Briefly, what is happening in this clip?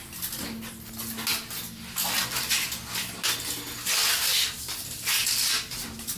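Putty blade spreading wall putty across a wall surface.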